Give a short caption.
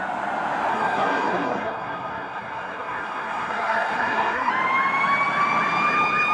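Fire truck sirens on an emergency response: a wail rising and falling.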